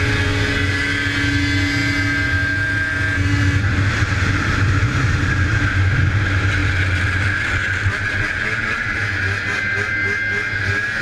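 Vintage John Deere 440 racing snowmobile's two-stroke engine running hard at high revs, loud and steady, its tone shifting about three and a half seconds in.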